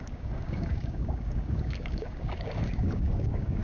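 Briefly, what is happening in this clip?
Kayak paddle strokes dipping and splashing in the water, with drips off the blades, under gusts of wind buffeting the microphone.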